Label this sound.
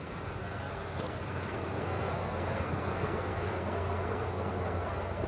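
engine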